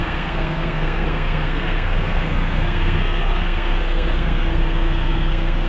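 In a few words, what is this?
truck engine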